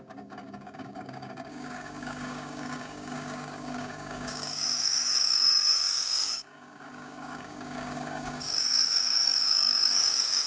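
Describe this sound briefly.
Small electric emery-wheel grinder running while a steel twist drill bit is sharpened by hand against the wheel.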